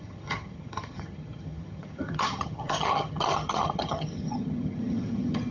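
A red screw-on lid being fitted and twisted onto a glass mason-jar mug, a quick run of sharp clicks and scrapes of lid against glass about halfway through, after a few light taps. A faint steady low hum sets in near the end.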